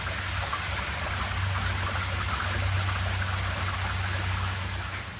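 Shallow water running and trickling over the stone floor of a stone-walled channel, with a low steady rumble underneath.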